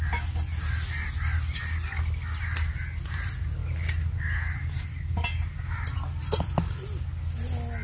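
Metal tongs clicking against a metal pot lid as hot embers are set on top of a sealed biryani pot for dum cooking: a few sharp, separate clicks spread over several seconds. Birds chirp faintly over a steady low hum.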